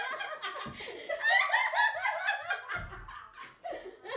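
Two women laughing hard together, in loud, choppy bursts of giggling and cackling.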